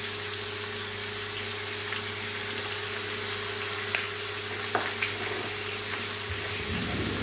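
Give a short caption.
Hamburger patties sizzling in a cast-iron grill pan on a gas flame: a steady frying hiss with scattered faint pops, over a constant low hum.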